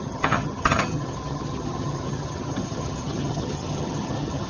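Chopped onions frying in oil in a wok with a steady sizzling hiss. Two quick clusters of sharp clinks about half a second and a second in, from the glass bowl and utensils knocking against the pan.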